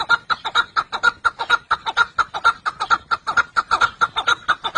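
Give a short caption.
Chukar partridge calling.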